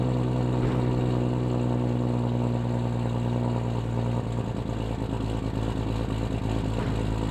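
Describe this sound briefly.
Cold start of a Toyota Supra's 2JZ-GTE inline-six with GSC S2 cams and a Tomei titanium exhaust.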